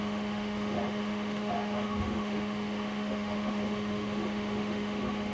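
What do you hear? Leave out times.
Steady hum and whirring from running workshop electrical equipment, one low tone held unchanged throughout.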